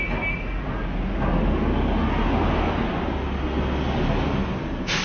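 Street traffic: a vehicle engine running close by with a steady low rumble over the general street noise, and a sudden loud hiss near the end.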